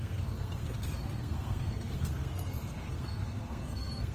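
Steady low rumble of street traffic, with a few faint knocks over it.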